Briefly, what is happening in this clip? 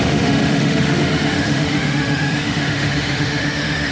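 Intercity train hauled by an Adtranz diesel-electric locomotive passing close by.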